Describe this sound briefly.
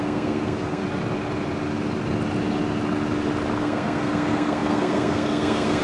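Vehicle engine noise in city traffic.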